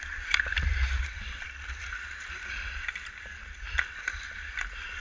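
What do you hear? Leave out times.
Ice-skate blades scraping and gliding on outdoor rink ice during a pond hockey game.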